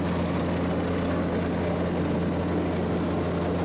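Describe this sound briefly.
Cummins QSB7-G7 diesel engine of a Doosan G190 generator running at steady speed under roughly 155 kW of load-bank load.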